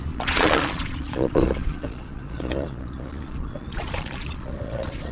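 Water splashing and sloshing as a hooked carp thrashes in the shallows and is grabbed by hand. It comes in several irregular bursts, the loudest about half a second in.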